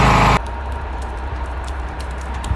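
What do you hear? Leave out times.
A small engine running steadily and loudly.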